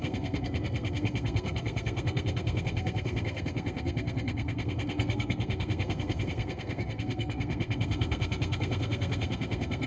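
A fishing boat's engine running steadily, with a fast, even pulse.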